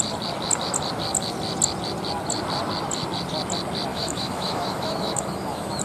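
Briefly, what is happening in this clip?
Zitting cisticola and plain prinia calling in a grassy field.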